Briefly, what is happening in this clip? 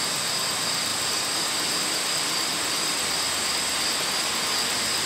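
Steady chorus of insects: a continuous high-pitched trilling over a faint hiss.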